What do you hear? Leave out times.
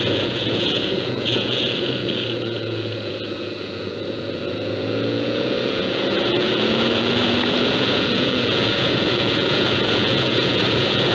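Motorcycle engine running at road speed, heard from the bike itself, with wind and road hiss.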